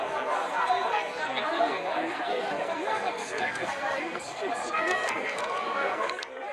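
Many people's voices chattering and calling out at once, overlapping so that no words stand out, with a few faint knocks near the end.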